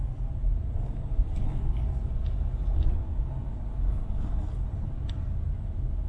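Steady low rumble of a car driving slowly, heard from inside the cabin: engine and tyre noise, with a few faint light ticks.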